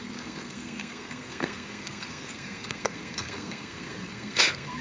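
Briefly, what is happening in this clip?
Macaque calls.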